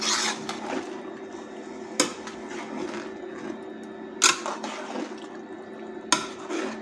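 A metal spoon stirring chicken gizzards, liver and chopped tomatoes in a metal pot. The spoon knocks sharply against the pot's side four times, about every two seconds, with wet scraping of the mixture between the knocks, over a steady low hum.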